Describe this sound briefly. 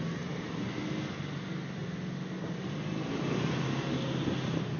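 Nissan GU Patrol 4WD's engine working under load as it climbs a steep rocky track, with knocks and crunches from the tyres on rock and loose stones.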